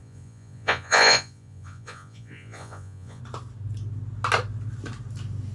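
A white ceramic bowl and metal spoon clinking on the table, with one sharp ringing clink about a second in and a lighter click a few seconds later.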